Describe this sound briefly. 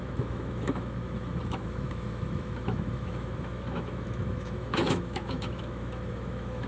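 JCB 3DX backhoe loader's diesel engine running steadily as the backhoe bucket digs through rocky soil. Scattered sharp knocks and clanks of stones against the bucket break in.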